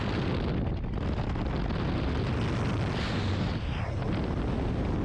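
Loud wind rushing over a helmet-mounted camera microphone outside the open door of a jump plane in flight, mixed with the aircraft's engine and propeller. About two and a half seconds in, a swoosh rises and then falls away in pitch as the jumpers exit into freefall.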